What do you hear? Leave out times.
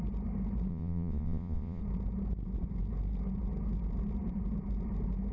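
Loud, steady wind rumble buffeting the microphone of a handlebar-mounted camera on a road bike ridden at race speed, mixed with tyre noise on the road.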